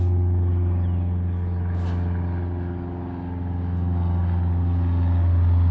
neoscenes: morning work and tea
Reykjavik, Iceland